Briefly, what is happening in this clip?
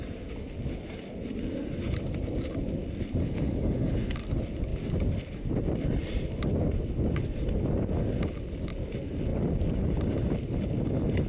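Mountain bike riding over rough, tussocky grass, heard as a loud, steady rumble of wind on the microphone and tyres on the ground, with scattered rattles and knocks from the bike over bumps.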